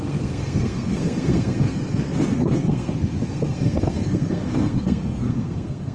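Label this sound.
train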